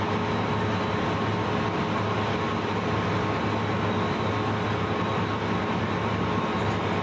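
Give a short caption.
Sand barge's belt-conveyor unloading machinery running steadily: a continuous loud mechanical drone with a steady hum.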